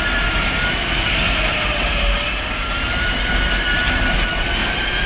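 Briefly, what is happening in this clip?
Electric go-kart's motor whine.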